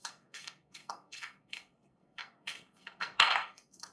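A deck of oracle cards shuffled by hand, short papery swishes about three a second, with a louder rush of cards about three and a half seconds in.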